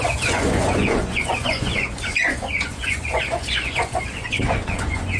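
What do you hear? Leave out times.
A flock of Vorwerk chickens, adults and young birds, clucking and chirping, with many short high calls throughout.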